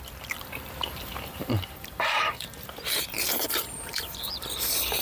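Close-up eating sounds from two people eating saucy chicken by hand: wet chewing, lip smacks and short slurps and sniffs, coming irregularly, with a louder slurp or sniff about two seconds in.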